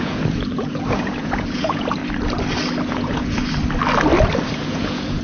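River water running and lapping, with small splashes and clicks and a louder splashy rustle about three and a half seconds in, over a steady low hum.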